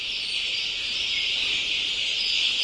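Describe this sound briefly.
Steady, dense chorus of many fifteen-day-old desi chicks peeping at once, their high calls merging into one continuous sound.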